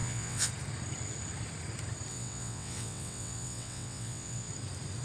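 Paddy-field snail shell cracking under a foot, two short sharp cracks about two seconds apart, as it is broken open for its meat. Behind it run a steady high insect drone and a low hum.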